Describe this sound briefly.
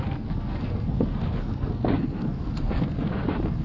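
Wind buffeting the microphone of a handlebar-mounted GoPro on a moving bicycle, a steady low rush with irregular gusty thumps, over the rumble of tyres on a coarse chip-seal road.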